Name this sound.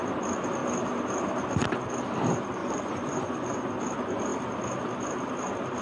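room tone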